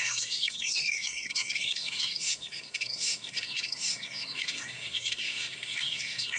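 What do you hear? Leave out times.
Several small birds chirping and twittering at once, a dense, busy chorus of short high calls.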